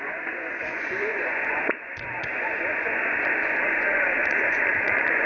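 Kenwood TS-480HX HF transceiver's speaker giving the hiss of a single-sideband channel on the 20-metre band between transmissions. The hiss swells gradually, with faint warbling of weak signals in it and a sharp click about one and a half seconds in.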